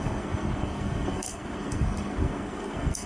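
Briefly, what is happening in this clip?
Scissors snipping off loose threads.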